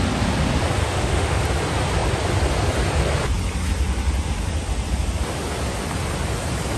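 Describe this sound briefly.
Steady rushing of a waterfall, white water cascading fast over rocks. The level shifts slightly a few times.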